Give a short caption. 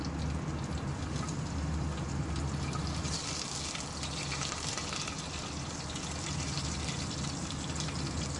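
Mustard seeds and urad dal sizzling and crackling in hot oil in a stainless steel pot, with curry leaves stirred in, in bouts that come and go over a steady low hum.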